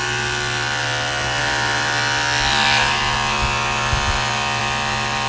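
Cordless HOLODOG pet paw trimmer running with a steady electric buzzing hum.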